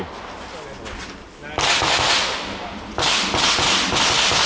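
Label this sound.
gunshot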